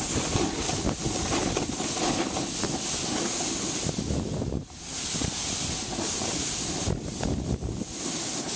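Wind buffeting the microphone of a handheld camera carried by a moving snowboarder, over the steady hiss of the snowboard sliding and carving across the snow. The rushing briefly drops about four and a half seconds in.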